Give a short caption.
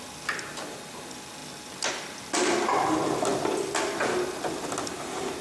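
Domestic sewing machine stitching slowly through thick layers of fabric.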